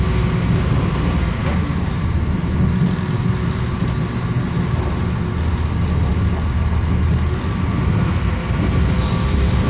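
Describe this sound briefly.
Steady low rumble of a moving train heard from inside the passenger carriage, the wheels running on the rails.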